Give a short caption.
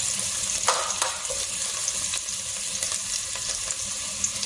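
Chopped garlic sizzling in hot oil in a pot.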